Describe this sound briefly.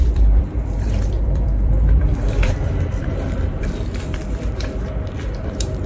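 Raw whole chicken being skinned by hand: soft wet squishing and peeling as the skin is pulled away from the flesh, with low handling bumps of the bird on a wooden cutting board now and then.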